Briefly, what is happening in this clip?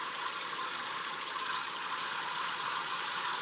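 Kitchen faucet stream running steadily, splashing onto an African grey parrot and into a stainless steel sink as an even hiss.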